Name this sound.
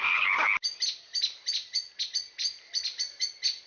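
frog and pigeons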